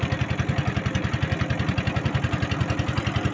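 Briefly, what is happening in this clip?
Boat engine running steadily, with a fast, even chugging that holds without change.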